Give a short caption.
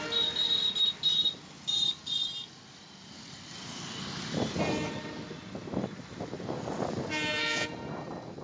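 A locomotive horn sounding five short blasts.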